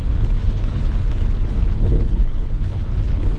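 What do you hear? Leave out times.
A car driving in the rain: a steady low road rumble with an even hiss of rain and wet tyres.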